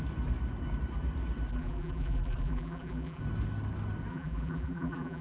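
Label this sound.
jet engine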